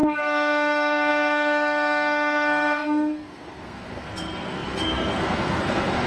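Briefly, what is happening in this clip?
Steady running noise of a moving electric local train: wheels on rail and rattling, with wind through an open coach door.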